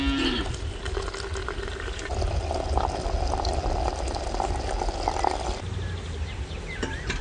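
Hot water pouring into a glass teapot over loose tea leaves, a filling sound that stops after a few seconds. A cow's moo trails off at the very start, and a short bird chirp comes near the end.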